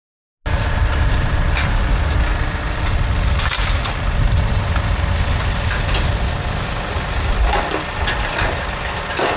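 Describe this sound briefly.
A John Deere 2038R compact tractor's diesel engine running as its grapple carries a big load of brush and limbs.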